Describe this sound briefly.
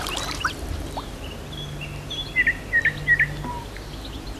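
Small birds chirping with short, scattered calls over steady outdoor background noise.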